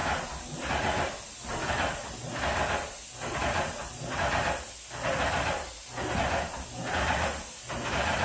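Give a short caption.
Airless paint sprayer on an extension pole spraying a ceiling: a steady high hiss of the spray.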